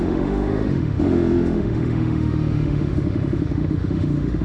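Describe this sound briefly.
A 140 cc four-stroke pit bike engine runs through a Scalvini exhaust while being ridden.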